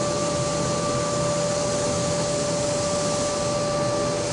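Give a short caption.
Steady industrial machinery noise from an aluminium chip drying and melting furnace line: a constant two-note hum over a broad hiss.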